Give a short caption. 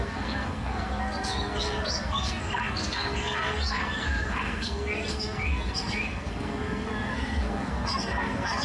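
Emerald dove cooing.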